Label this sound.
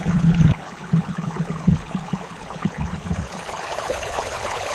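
stream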